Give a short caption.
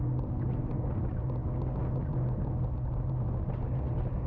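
Steady wind rumble on the microphone and a constant low hum while riding an e-bike, running evenly with no breaks.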